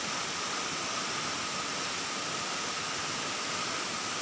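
Rushing brown floodwater of a swollen river, a steady, loud rush of torrent.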